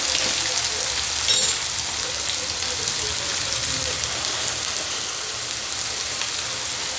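Chopped onions, dried red chillies and turmeric sizzling steadily in hot oil in a kadai, with small crackles. A brief sharp knock about one and a half seconds in.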